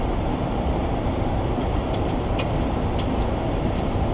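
Steady rush of airflow and air-conditioning noise inside a Boeing 737 cockpit during the approach descent, with a few faint clicks in the second half.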